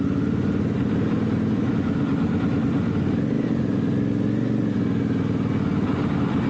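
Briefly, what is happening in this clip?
Motorcycle engine running at low road speed heard from the bike itself.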